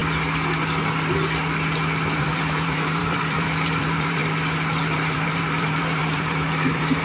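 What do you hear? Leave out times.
Fritters deep-frying in hot oil, a steady sizzle, over the steady low hum of an induction cooktop's fan.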